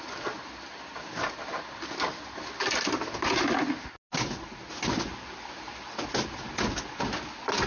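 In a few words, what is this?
bamboo panel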